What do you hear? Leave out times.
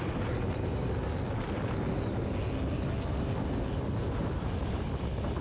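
Road vehicle travelling at speed, with heavy wind buffeting the microphone; a faint engine tone drifts up and down in pitch under the rush.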